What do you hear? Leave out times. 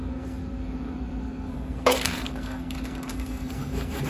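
A sheet of printing paper rustling as it is peeled off an inked woodblock and handled.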